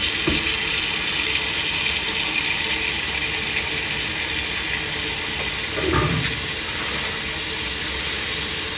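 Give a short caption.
Kitchen tap running steadily into a wok of clams in a stainless steel sink, the stream splashing over the shells as they are rinsed.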